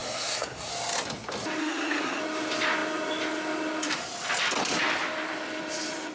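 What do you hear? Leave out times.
Epson SureColor P800 inkjet printer printing.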